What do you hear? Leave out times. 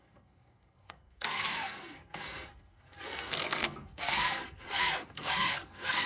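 Cordless impact wrench run in about a dozen short trigger pulls on a 24 mm spindle nut, its motor whirring up and down in pitch with each pull as the loosened nut is spun off the upper knuckle bolt.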